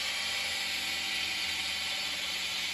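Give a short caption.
Cordless drill running steadily, its diamond hole saw grinding into mirror glass under a pool of water coolant, the drill held at an even, constant speed.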